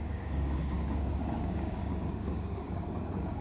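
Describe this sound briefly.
A Kobelco hydraulic excavator's diesel engine runs steadily, with clanks and knocks from the bucket and tracks.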